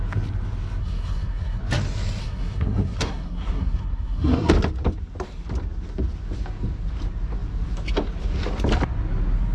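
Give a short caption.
Bucket truck's engine running steadily while its hydraulic boom lifts the bucket, with a few knocks and clunks from the boom and bucket.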